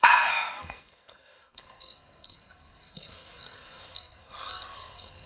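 A loud breathy exhale near the start. Then, from about one and a half seconds in, a cricket chirps steadily, about three short high chirps a second.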